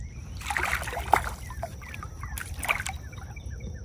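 A hooked largemouth bass thrashing and splashing at the water's surface beside the boat, in two bursts: the first about a second in, the second near three seconds.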